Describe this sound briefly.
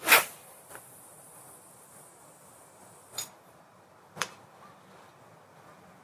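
A carp rod being cast: one sharp whoosh as the rod whips forward.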